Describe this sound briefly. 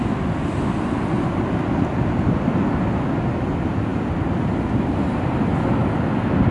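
Benbow's active lava lake boiling violently and throwing up lava fountains: a steady, loud, low rumble.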